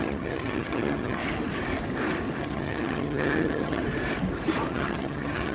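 Bicycle's rear freewheel ticking rapidly as the bike rolls along, under a steady rushing noise.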